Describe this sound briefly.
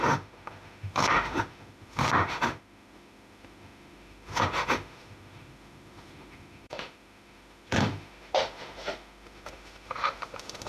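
Knife chopping an onion on a wooden cutting board.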